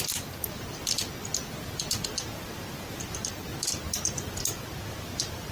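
Light, irregular metallic clicks and ticks of steel tweezers working inside a Yale Superior Eurocylinder, picking out the driver pins during disassembly.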